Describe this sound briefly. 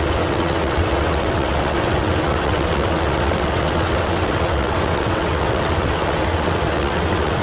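Yanmar YH6115 combine harvester running steadily while cutting and threshing rice. Its diesel engine and threshing machinery make an even, unbroken drone with a constant hum.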